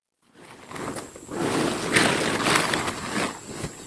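After a brief silence, rustling of a tent's nylon fabric as it is handled, loudest in the middle and easing off near the end.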